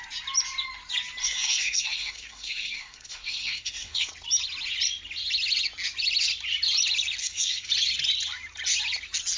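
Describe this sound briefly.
Budgerigars chattering continuously: a dense, unbroken stream of high chirps.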